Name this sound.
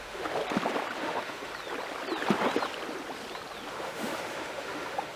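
lake waves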